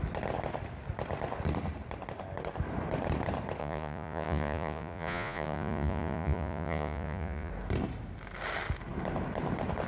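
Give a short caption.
Fireworks going off in a continuous barrage: rapid, overlapping bangs and crackling with no break.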